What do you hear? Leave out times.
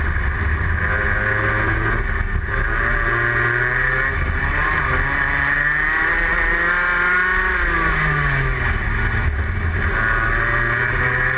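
Rotax Max 125 cc single-cylinder two-stroke kart engine at racing speed, heard from on board, its pitch climbing along the straights and dropping as it slows for the corners, several times over.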